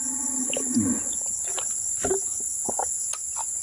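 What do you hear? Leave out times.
Insects trilling steadily at two high pitches, over close-up sticky chewing and mouth clicks as cooked cow skin is eaten.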